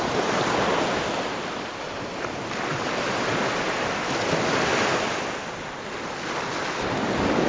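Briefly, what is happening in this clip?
Small waves breaking and washing up on a sandy beach.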